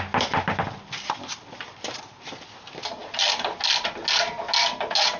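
A few knocks as the wheel is lifted off the rear hub. Then, about three seconds in, a hand ratchet wrench clicks in even strokes, about two a second, at the rear axle.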